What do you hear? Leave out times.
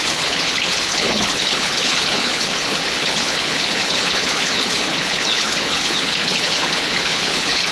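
Tap water running and splashing into a stainless steel sink while tomatoes are rinsed under it: a steady pattering splash with many small drips.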